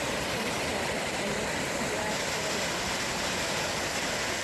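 Fast, turbulent floodwater rushing down a normally dry creek bed in flash flood after heavy monsoon rain: a steady, even rush of water.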